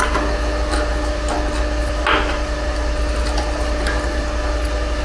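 Light clicks and clinks as a mortar prism is set by hand into the steel bending fixture of a lever-type flexural testing machine, with one sharper knock about two seconds in. A steady electrical hum runs underneath.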